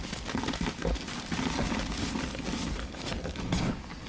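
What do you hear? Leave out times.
Hands squeezing and crumbling blocks of reformed gym chalk, giving a crunchy, gritty crackle with frequent sharp snaps as chunks break apart.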